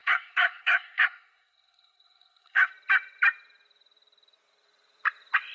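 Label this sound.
turkey call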